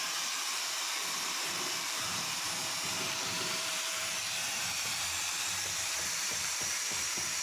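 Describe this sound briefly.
Four-inch electric angle grinder with a wire brush, held against steel rebar to scour off paint and rust, running with a steady harsh hiss over a faint whine.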